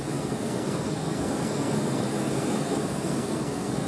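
Steady cabin noise of a Dash 8 turboprop airliner on final descent with its landing gear down, heard from inside the cabin: an even, low drone of engines and propellers.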